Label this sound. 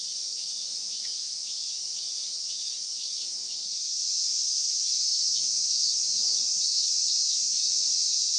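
cicada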